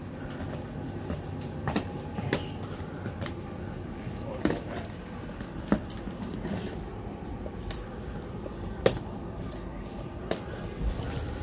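Motorised rolling ball toy with a striped tail moving over the floor: scattered sharp clicks and knocks over a low steady hum.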